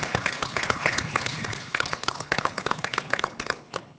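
A small group of people applauding, the clapping thinning out and stopping about four seconds in.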